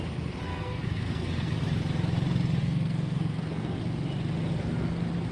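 Low, steady drone of a motor vehicle engine running, growing louder about one and a half seconds in and easing off again, over a light street hiss.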